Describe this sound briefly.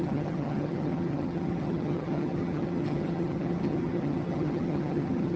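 Steady engine and airflow roar inside the cabin of a Boeing 767 climbing after takeoff, deep and even throughout.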